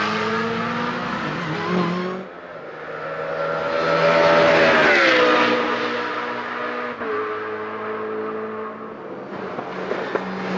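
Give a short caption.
BMW Z4 GT3 race car's V8 engine at full throttle, pitch climbing through several quick upshifts.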